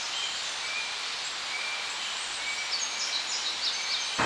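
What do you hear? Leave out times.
Outdoor ambience with a faint steady hiss and a few short bird chirps.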